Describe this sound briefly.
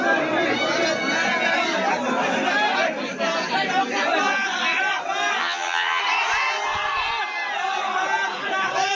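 A large crowd of students shouting and talking at once, many voices overlapping without a break.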